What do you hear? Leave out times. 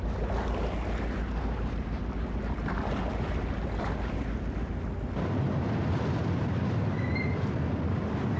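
Rough sea rushing and breaking against a fishing trawler's hull, with heavy wind on the microphone.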